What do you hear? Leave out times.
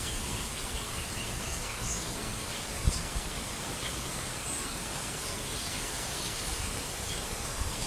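Outdoor park ambience: an even hiss of wind and rustling leaves over a low, uneven rumble, with occasional faint, short bird chirps.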